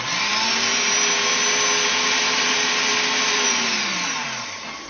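Countertop blender switched on, blending a dressing of oil, garlic, lemon, vinegar and egg: the motor spins up quickly, runs steadily for about four seconds, then winds down with a falling pitch near the end.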